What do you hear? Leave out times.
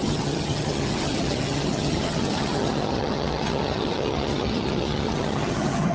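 Muddy floodwater rushing in a torrent: a steady, loud roar of water noise with a deep rumble.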